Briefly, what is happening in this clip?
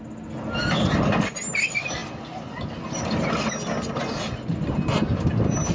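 2006 Link-Belt 240 long-reach tracked excavator travelling, its diesel engine running under the squeal and clank of the steel track chains.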